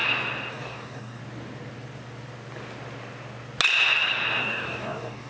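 Two hits of a baseball with a metal bat, one right at the start and one about three and a half seconds in, each a sharp ping followed by a ringing tone that fades over about a second and a half.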